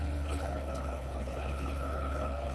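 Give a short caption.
Crawler bulldozer's diesel engine running steadily under load, with a higher whine that wavers up and down in pitch.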